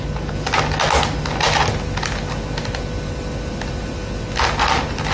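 Plastic 3x3 Rubik's Cube layers being turned quickly by hand: rapid clicking and rattling of the cube's turning layers in two quick flurries, the first about half a second in and the second near the end.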